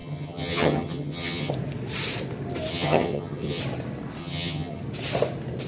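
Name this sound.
broom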